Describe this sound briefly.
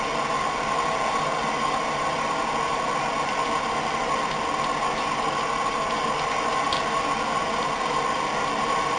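A gas torch burning with a steady hiss, heating the compressor housing so it expands around the press-fitted stator. A few light clicks sound as a spanner works the screw of the wheel hub puller.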